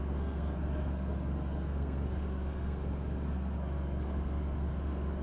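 Cabin noise inside a Mercedes-Benz OF-1722M city bus: a steady, loud, low diesel engine drone mixed with road noise, holding an even pitch with no revving.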